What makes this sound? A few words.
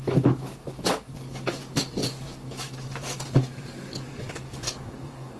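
furniture panels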